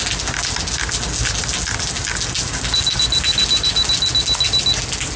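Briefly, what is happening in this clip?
Steady rain falling, with many close drips and splashes.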